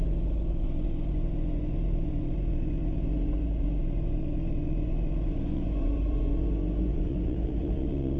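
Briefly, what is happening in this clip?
A vehicle engine running under way.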